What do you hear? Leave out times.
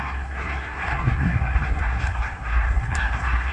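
A flock of geese honking and clucking all at once, a dense unbroken chatter of overlapping calls, over a low rumble.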